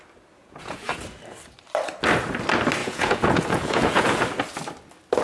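Groceries being unpacked: plastic packaging crinkling and rustling, with punnets and packets set down on a countertop. It starts about two seconds in and runs busily for about three seconds, with one more short rustle near the end.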